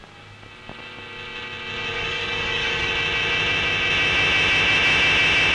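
A swelling, whirring soundtrack effect with a cluster of high held tones, rising from quiet over the first three seconds and then holding loud and steady.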